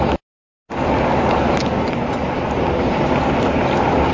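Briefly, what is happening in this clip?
Steady engine and road noise of a moving vehicle travelling along a highway.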